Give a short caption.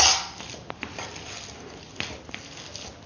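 Hand potato masher with a perforated metal disc mashing boiled potatoes in a stainless steel bowl.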